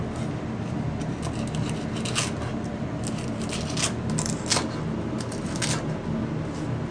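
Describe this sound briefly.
Chef's knife chopping grilled chicken on a thick wooden cutting board.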